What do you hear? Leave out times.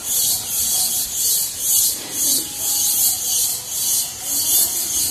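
Cicadas singing: a faint, high, rasping buzz that pulses steadily.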